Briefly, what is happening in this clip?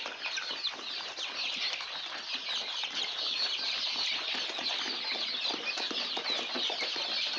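A coop-full of young chickens cheeping and peeping all at once, a dense, steady chorus of many overlapping high calls.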